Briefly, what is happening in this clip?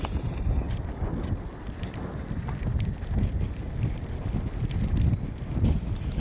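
Mountain bike descending a forest singletrack at speed, heard from a rider-mounted camera. Wind buffets the microphone in a constant low rumble, under frequent clicks and knocks from the tyres and bike over the rough trail.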